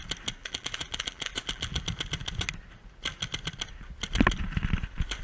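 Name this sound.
paintball marker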